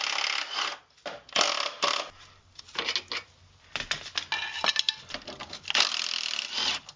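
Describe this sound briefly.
Metal clanks and clicks of hand tools on a car's front strut-to-knuckle bolts as the eccentric camber bolt is set.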